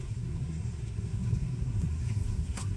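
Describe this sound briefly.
Car driving slowly, heard from inside the cabin: a steady low rumble of engine and tyres.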